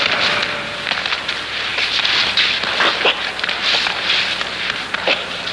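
Judo practitioners grappling on a mat: the rustle and scuffle of judogi and bodies, with scattered sharp slaps or clicks and a few brief falling squeaks.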